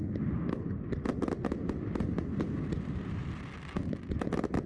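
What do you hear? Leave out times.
Consumer firework cakes firing together in a finale: a dense, continuous barrage of rapid shots and bursts.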